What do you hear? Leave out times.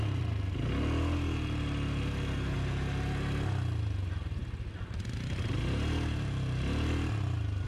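ATV engine running, revved up and down repeatedly so that its pitch rises and falls in short swells.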